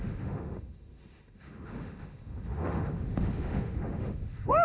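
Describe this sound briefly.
Snowboard riding through deep powder snow: the board rushes through the snow in surges as the rider turns, with wind buffeting the body-worn camera's microphone.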